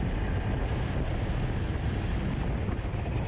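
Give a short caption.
Sodi racing kart's engine running hard at speed, heard onboard under heavy wind buffeting on the microphone. Steady and loud throughout.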